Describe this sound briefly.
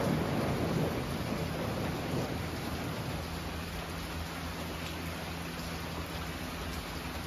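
Steady rain with rolling thunder.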